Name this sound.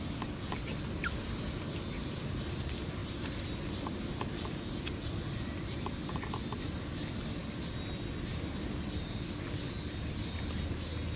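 puppy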